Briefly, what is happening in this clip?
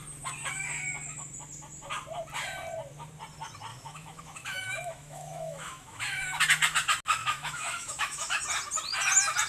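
Backyard birds: chickens clucking in short repeated calls.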